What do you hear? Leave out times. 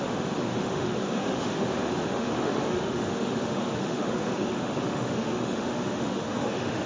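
Steady hiss with a faint low hum underneath, unchanging throughout: the background noise of a launch webcast's audio feed, with no engine sound or voices.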